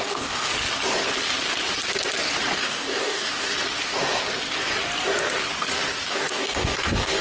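Mountain bike ridden over a dirt trail: steady tyre and trail noise with scattered small rattles and clicks, and a louder low rumble coming in near the end.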